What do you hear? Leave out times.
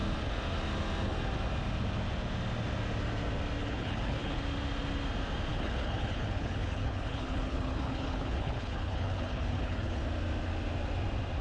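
Triumph Tiger 900 Rally Pro's three-cylinder engine running under a rider on the move, its pitch rising and falling several times as the throttle and revs change, over a steady rush of wind.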